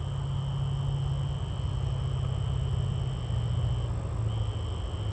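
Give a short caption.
Outdoor night ambience: insects trilling steadily in high, unbroken tones over a low rumble.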